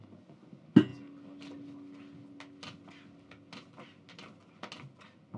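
A sharp knock about a second in, the loudest sound, followed by a faint low hum for a couple of seconds, then a run of light clicks and taps.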